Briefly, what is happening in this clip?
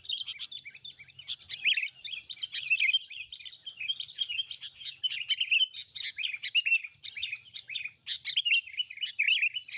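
Sooty-headed bulbul (kutilang) calling in a dense, rapid run of sharp chattering chirps with only brief breaks. It is a lure call recording played to draw wild bulbuls in for trapping.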